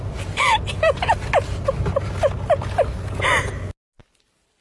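A small animal whimpering in a rapid series of short, high squeaks over a steady low drone; the sound cuts off suddenly about four seconds in.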